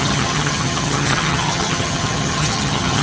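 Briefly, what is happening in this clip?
Chicken pieces in tomato masala simmering in a nonstick frying pan: a steady soft bubbling and sizzling, with a few light scrapes and taps of a silicone spatula as the pan is stirred.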